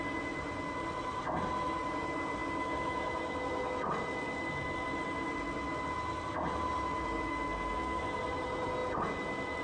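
High-torque 4 Nm stepper motor driving a ballscrew Z-axis that carries about 50 kg of weight plates up and down. It makes a steady high-pitched whine, broken about every two and a half seconds by a short change in sound as the carriage changes direction.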